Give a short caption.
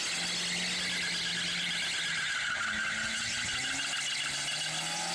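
Car doing a smoky burnout and donuts: the engine held at high revs, its pitch swelling and sagging as the throttle changes, over a continuous screech of spinning tyres.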